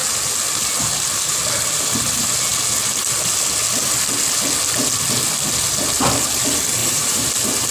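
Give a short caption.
Pork belly frying with a steady sizzle in a stainless steel pot, in its own juices and vinegar, with three brief pops.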